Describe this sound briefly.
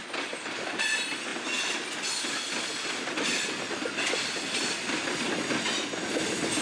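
Railroad cars rolling past, their wheels clattering over rail joints, with short high wheel squeals on and off.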